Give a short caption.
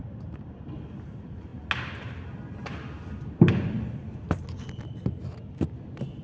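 Gusty wind rumbling, broken by irregular knocks and thumps.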